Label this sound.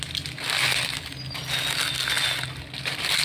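footsteps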